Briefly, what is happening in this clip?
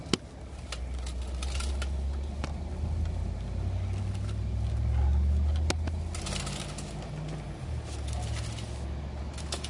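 A small wheel rolling over a concrete walkway.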